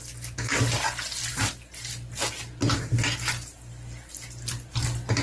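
Bare hands kneading raw chicken breasts in a stainless steel bowl, working the seasonings into the meat: faint, irregular wet squishing and slapping.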